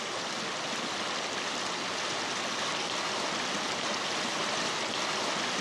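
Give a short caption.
Mountain river running over shallow rapids.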